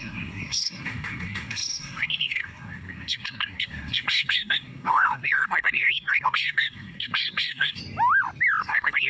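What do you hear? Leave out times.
White-rumped shama singing.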